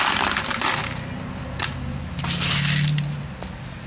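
Dry rolled oats and their crinkly packaging being handled and shaken into a plastic storage bin: a loud crackling rush at the start, a second short burst about a second in, then a softer rustle around three seconds in.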